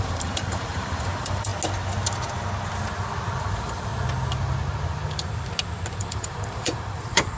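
A few sharp plastic clicks and knocks as a wiring connector is worked back into its socket, the loudest about one and a half seconds in and two more near the end, over a steady low hum.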